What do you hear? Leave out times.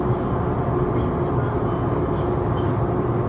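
Running noise of an Odakyu 2000 series electric commuter train heard from inside the carriage.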